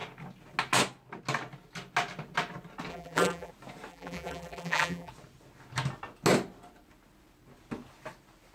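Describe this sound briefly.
Handling of a street lamp's hinged clear plastic cover as it is swung up and pressed shut onto the lamp housing: rustling and scraping with a string of sharp knocks and clicks.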